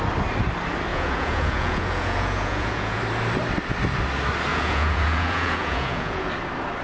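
Steady road-traffic noise with a low engine drone that comes up twice.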